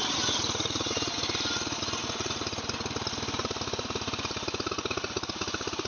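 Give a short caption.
Homemade circular sawmill running loud and steady as its blade rips lengthwise through a mahogany log.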